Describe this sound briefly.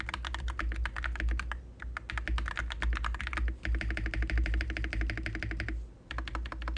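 AWS68 mechanical keyboard with lubed Akko CS Ocean Blue tactile switches and PBT Cherry-profile keycaps being typed on fast with both hands: a dense stream of key clacks broken by short pauses.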